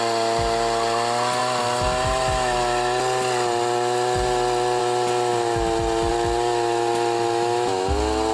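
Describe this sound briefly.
Two-stroke chainsaw running at high revs, cutting through a rack of stacked logs. Its engine note dips as the chain bites and bogs under load.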